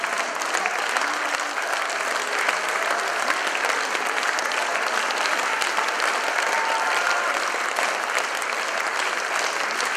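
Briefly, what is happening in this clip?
A large theatre audience applauding steadily, a dense, even crackle of many hands clapping, with a few faint voices calling out now and then.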